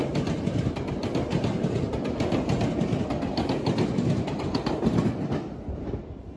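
Metrolink commuter train's double-deck passenger coaches rolling past close by, a steady rumble with repeated wheel clacks over the track. The sound fades away about five and a half seconds in as the end of the train passes.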